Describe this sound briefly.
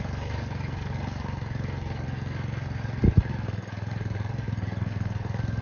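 Hangkai 4 hp single-cylinder four-stroke outboard motor running steadily at a constant speed, just started for the first time after a year in storage.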